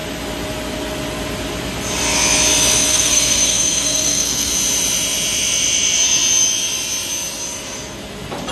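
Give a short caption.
Eisele automatic circular saw working through a cycle over the steady whine of its running motor.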